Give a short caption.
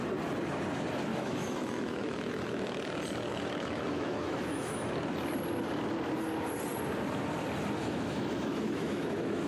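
Freight cars of a long mixed train rolling past close by.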